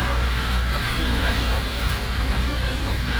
in the Park, Traffic sound, Excavator, Many elderly and foreign care workers, Binaural recordings, Sony PCM D100+ Soundman OKM II
Taichung City, Taiwan, 1 November 2017